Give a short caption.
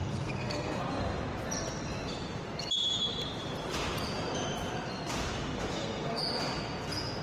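Indoor basketball game on a hardwood court, echoing in a large hall: a ball bouncing on the floor, sneakers squeaking in short high chirps, and players calling out.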